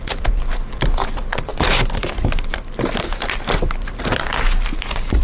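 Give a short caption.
Clear plastic film on a takeout pasta bowl crinkling and crackling irregularly as hands handle it and peel it off.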